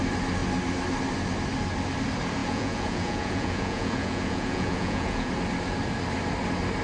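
Gornergrat rack railway train running, heard from on board: steady running noise of the electric railcar with a low hum and faint steady whining tones from the drive.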